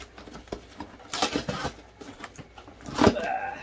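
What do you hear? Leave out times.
Cardboard shipping box being ripped open: several rough tearing and crumpling bursts.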